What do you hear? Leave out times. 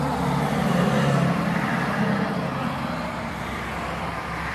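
A road vehicle passing by.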